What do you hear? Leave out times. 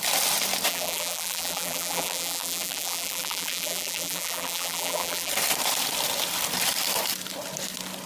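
Crunchy bead-filled slime being stretched and squeezed by hand, giving dense crackling and crinkling.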